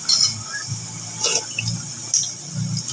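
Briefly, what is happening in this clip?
Metal spoon clinking and scraping against a plate and the cooking pot, several separate clicks, with light liquid sounds of broth being scooped.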